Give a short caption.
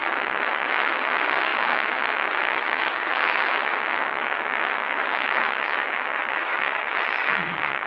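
Audience applause, dense and steady.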